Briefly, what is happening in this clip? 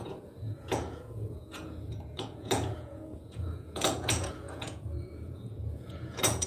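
Adjustable wrench tightening the nut of a braided flexible supply hose on a chrome tee fitting, giving irregular light metallic clicks and taps as the jaws shift and grip.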